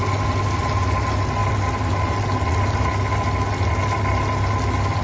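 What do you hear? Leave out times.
Udon noodles and vegetables simmering in broth in a frying pan, a steady hiss, over a steady machine hum.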